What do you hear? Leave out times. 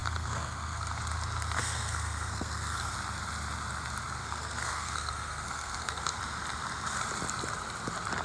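Hot oil sizzling and crackling steadily in a pan as battered pieces of beaver meat deep-fry.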